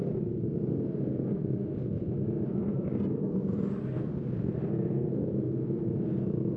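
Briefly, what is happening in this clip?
Motorcycle engine and racing exhaust running steadily at low road speed, a continuous deep drone with small rises and falls in pitch, with other motorcycles of the group running close alongside.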